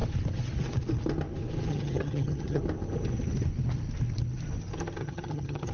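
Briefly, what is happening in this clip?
Polygon Xtrada 7 mountain bike rolling down a dirt trail: a steady rumble of tyres on dirt with scattered clicks and rattles from the bike.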